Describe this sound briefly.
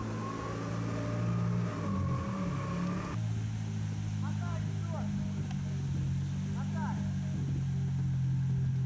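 Suzuki Samurai off-road 4x4's engine running steadily under load while it is winched and driven through a boggy riverbed, its pitch stepping up and down a few times.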